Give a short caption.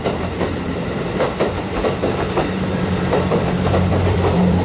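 Diesel railcar running past on the adjacent track: a steady diesel engine drone with wheel clicks over rail joints and a little wheel squeal.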